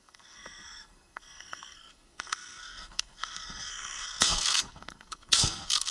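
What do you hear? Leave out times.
Carrion crows cawing in a run of harsh calls.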